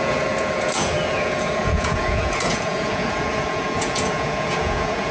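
Locking pliers being set and clamped onto steel chassis metal, with metallic clicks and snaps. The sharpest snap comes about a second in, a few lighter clicks follow around two seconds in, and fainter ones near the end, over a steady background hum.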